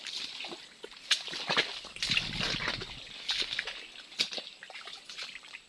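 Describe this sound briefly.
Footsteps squelching and crackling through wet mangrove mud and undergrowth, a busy run of small irregular clicks and wet sloshes.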